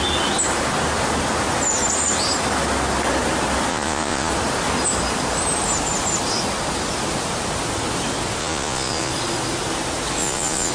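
Steady outdoor background noise with faint, short, high-pitched bird chirps a few times.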